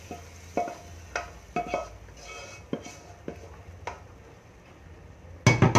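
A wok being scraped and knocked with a wooden spatula as fried spice paste is tipped into a pot of chicken soup. Scattered scrapes and knocks build to a loud run of knocks about five and a half seconds in.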